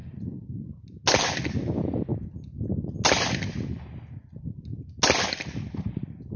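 A .44 revolver firing single shots about two seconds apart, three in all. Each sharp report is followed by a long rolling echo.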